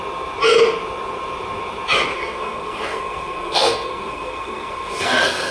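A woman's quiet sniffs and sobbing breaths, four short ones about one and a half seconds apart, the first with a small voiced catch, against near silence.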